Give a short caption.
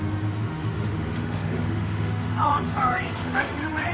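A car engine running close by.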